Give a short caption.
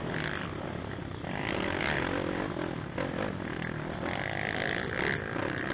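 Pit bike's single-cylinder four-stroke engine revving hard and backing off repeatedly as it races around a dirt track, heard from the rider's helmet, with wind buffeting and rattles from the rough ground.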